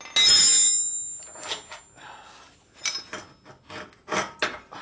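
A loud metallic clang about half a second in that rings on for a couple of seconds, then scattered lighter knocks and clinks of steel tools and suspension hardware being handled as a lower control arm bolt is taken out.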